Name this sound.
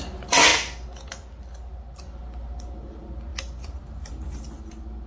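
scissors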